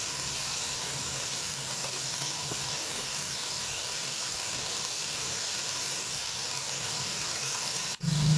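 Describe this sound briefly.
Cornstarch-dredged chicken pieces deep-frying in hot oil in a wok: a steady sizzle with scattered small pops.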